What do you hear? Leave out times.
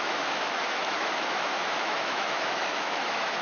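Steady rushing of a river.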